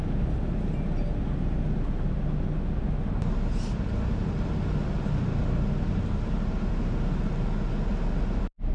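Semi truck's diesel engine running with a steady low drone, heard from inside the cab while rolling slowly. A brief high hiss comes about four seconds in, and the sound drops out for an instant near the end.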